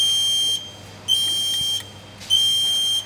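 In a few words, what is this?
buzzer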